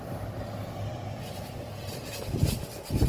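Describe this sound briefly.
Scratching and scraping on a concrete floor as kittens play with a wooden stick dragged along it, over a steady background hum.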